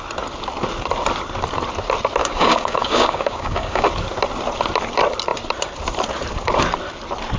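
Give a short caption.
Mountain bike rattling and clattering over a rough, grass-overgrown dirt trail.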